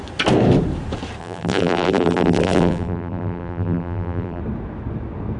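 Rear doors of a van being shut: one door slams about half a second in, and the second swings closed with a rattle and slams just under three seconds in. After that comes a low, muffled, steady sound of a vehicle driving.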